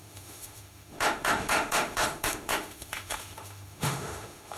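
A mason's trowel knocking on a piece of clay brick: a quick run of about eight sharp knocks, about five a second, starting about a second in.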